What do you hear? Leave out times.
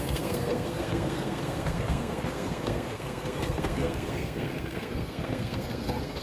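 A 10¼-inch gauge miniature steam train running, heard from aboard a passenger carriage: a steady rumble of wheels on the rails with occasional clicks.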